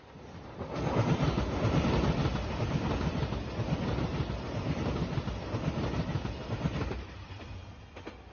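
JR Shikoku 2700 series diesel train passing close by at speed, its engine and its wheels clattering on the rails. The sound rises about half a second in, stays loud for about six seconds, then fades as the train goes away.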